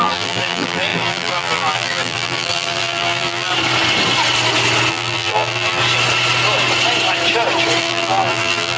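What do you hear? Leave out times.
Tiger I tank's Maybach V12 petrol engine running steadily as the tank drives on its steel tracks, a constant low drone under the clatter of the tracks and running gear.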